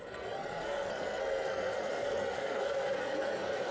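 Handheld hair dryer switched on, building up over about the first second and then running steadily with a whir.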